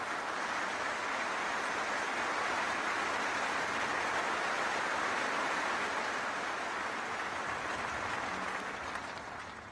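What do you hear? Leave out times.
A large audience applauding.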